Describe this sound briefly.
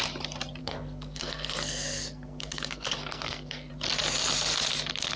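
Plastic snack packet of Big Sheet crinkling and crackling as it is opened and handled.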